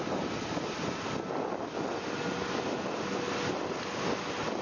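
Suzuki outboard motor running at speed towing an inflatable ring, heard as a faint steady hum under the rush of churning wake and spray, with wind buffeting the microphone.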